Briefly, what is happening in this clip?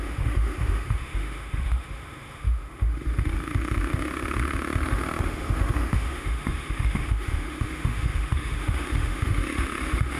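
350X ATV engine running under throttle, heard from the handlebars with heavy low rumble and the rattle of the machine over rough ground.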